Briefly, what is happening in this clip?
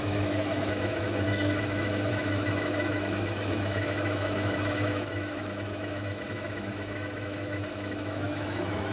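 Kenwood stand mixer's motor running steadily as its flat K-beater mixes butter, egg and powdered sugar in the steel bowl.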